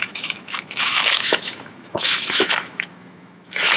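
Paper sticker sheet of dot washi stickers rustling and crinkling as it is handled and dots are picked off with tweezers. It comes in a few short bursts, with a pause of about a second near the end.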